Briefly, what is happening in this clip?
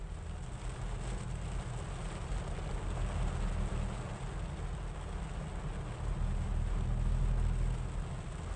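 Heavy rain falling on a moving car's windscreen and roof, heard from inside the cabin, over the car's steady low road and engine rumble.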